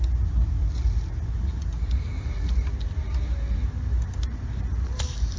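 Aerosol grease can spraying through its straw into a CD changer mechanism: a short hiss near the end, the loudest sound here, after a few faint clicks. A steady low rumble sits underneath.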